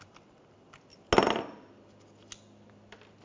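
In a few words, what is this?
ratchet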